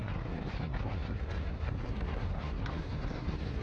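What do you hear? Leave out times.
Rental go-kart running at racing speed, heard from a camera mounted on the kart: steady engine noise mixed with heavy wind buffeting on the microphone.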